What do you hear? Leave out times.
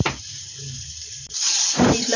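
Garlic frying in melted butter in an aluminium saucepan.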